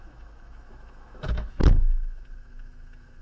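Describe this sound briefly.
Car engine idling steadily, broken by several sharp thumps and knocks.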